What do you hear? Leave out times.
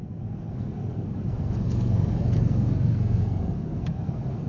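Car driving on a snow-covered road, heard from inside the cabin.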